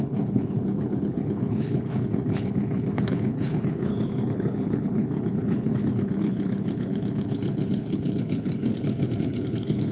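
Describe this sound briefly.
Small boat's outboard motor running steadily at low speed, a constant low drone that does not change.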